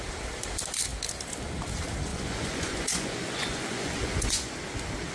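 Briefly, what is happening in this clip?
A dozen or so short, sharp clicks and snips at irregular intervals over a faint steady hiss.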